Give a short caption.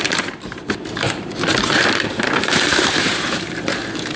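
A plastic bag of oats crinkling and rustling while oats are scooped out with a plastic measuring cup and poured into a bowl, with quick clicks and rattles of dry flakes.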